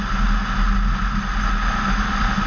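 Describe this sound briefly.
BMW K1600GTL motorcycle's inline-six engine running at a steady cruise, with wind and road noise. The hum holds even throughout, with no revving or shifting.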